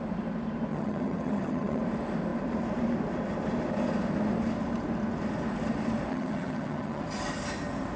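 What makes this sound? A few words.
electric locomotive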